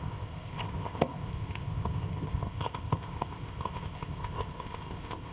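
Light irregular metal clicks and ticks of a folding hex-key multitool working small screws into the underside of an e-bike frame, the screws taken in alternately a little at a time. Two sharper clicks stand out, about a second in and near the end.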